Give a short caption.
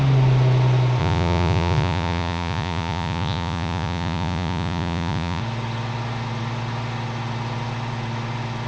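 Straight-piped 6.0-litre V12 of a BMW 760Li starting up and idling.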